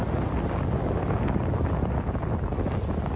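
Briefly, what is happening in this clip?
Wind buffeting the microphone on the open deck of a moving sightseeing boat, over a steady low rumble of the boat and its wash on the water.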